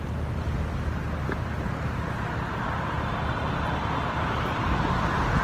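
Street traffic noise: a steady low rumble, with a passing vehicle's hiss growing louder over the second half.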